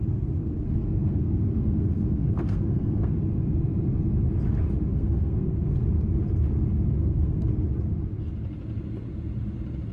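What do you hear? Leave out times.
Boeing 777-300ER cabin noise on final approach and landing: a steady low rumble of engines and airflow.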